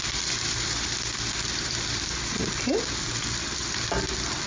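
Grated zucchini patties frying in oil in a nonstick skillet: a steady sizzle with scattered pops and crackles. A short rising squeak sounds a little past halfway.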